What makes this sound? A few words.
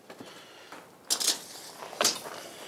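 drill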